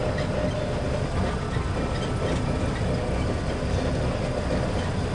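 Engine of an island tour tram running steadily as it drives along, heard from on board.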